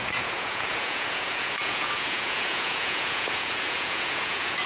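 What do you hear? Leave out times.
A few light, sharp clicks of metal tongs against a plastic bowl as pieces of fried bacon are dropped into soup, over a steady background hiss.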